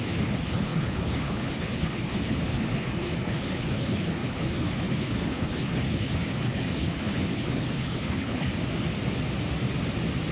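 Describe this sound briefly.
Steady, even background noise with no distinct events, heaviest in the low range, with a faint steady high-pitched tone running through it.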